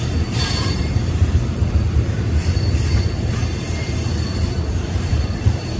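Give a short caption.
MARC bilevel commuter coaches rolling past on the rails.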